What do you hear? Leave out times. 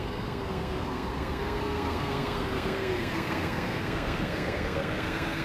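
Diesel tipper truck engines running as the trucks creep forward through mud, one engine's note drifting slowly up and down.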